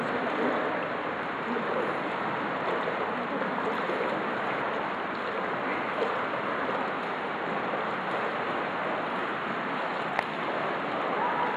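Indoor swimming pool ambience: a steady rush of moving, splashing water around swimmers in the pool. A single sharp click sounds late on.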